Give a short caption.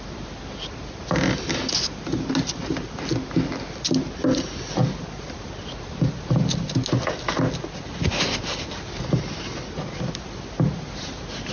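Scattered small clicks and taps as a polish tin and foam pad are handled over an open-ended steel wrench.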